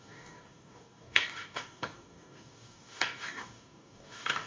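Kitchen knife cutting peeled breadfruit on a cutting board: about five sharp chops at uneven intervals.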